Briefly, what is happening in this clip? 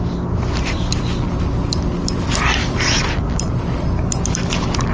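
Handling noise from a spinning reel and fishing gear on a kayak.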